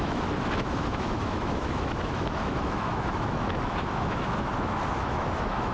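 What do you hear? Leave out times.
Steady wind rushing over the camera microphone at riding speed, with the Honda CB400 Super Four's 399 cc inline-four engine running underneath.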